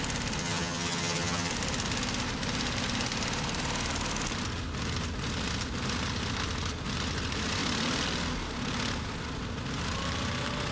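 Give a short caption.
Harley-Davidson engine of a 1920s home-built light plane running loud and steady at taxiing power, spinning the propeller.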